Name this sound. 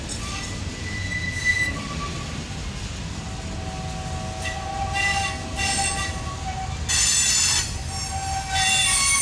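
train wheels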